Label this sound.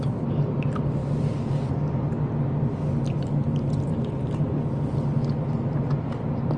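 food handling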